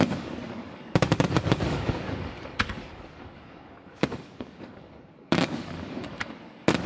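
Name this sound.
fireworks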